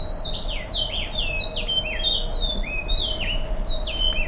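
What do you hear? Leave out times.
Tropical forest birds calling, with dense, overlapping short chirps that swoop and fall in pitch, over a faint steady drone.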